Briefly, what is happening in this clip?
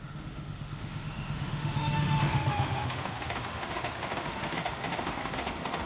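Diesel locomotive hauling passenger coaches passes close by.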